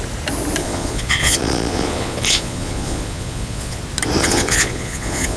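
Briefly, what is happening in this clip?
Screwdriver backing out the small screws that hold a hard drive's head actuator assembly.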